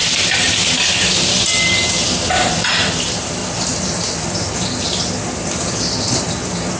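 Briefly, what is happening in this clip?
Chopped onions sizzling in hot oil in a kadai.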